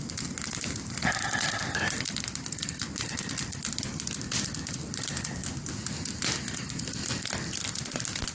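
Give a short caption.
Wood campfire of stacked branches crackling, with irregular sharp pops and snaps, a few of them louder, over a low hiss.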